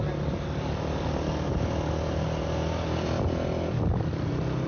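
Motorcycle engine running steadily at cruising speed, heard from the pillion seat, with a couple of brief knocks near the middle.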